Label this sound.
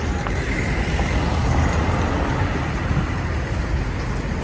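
traffic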